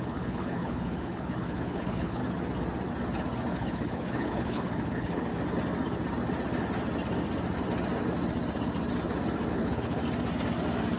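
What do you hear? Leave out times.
Troy-Bilt Bronco riding lawnmower's engine running steadily at constant speed while mowing and shredding leaves.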